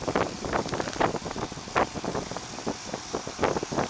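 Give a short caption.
Wind buffeting the microphone of a bicycle-mounted camera while riding, with many irregular knocks and rattles from the bike going over the paved path.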